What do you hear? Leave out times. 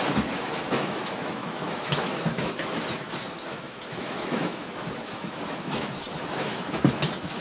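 Two Siberian husky puppies play-fighting: a quiet, irregular jumble of scuffles, clicks and small dog noises.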